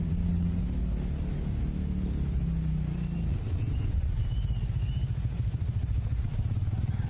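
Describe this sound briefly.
An engine running steadily at close range, its pitch shifting a few times.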